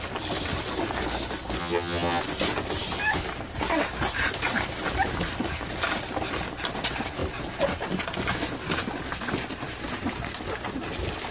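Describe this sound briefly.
Three-week-old Standard Schnauzer puppies nursing: a busy run of small suckling clicks and smacks, with brief high little squeaks scattered through.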